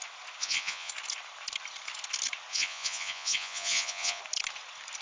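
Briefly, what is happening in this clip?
Masking tape being torn off into short strips and pressed onto a steel bracket.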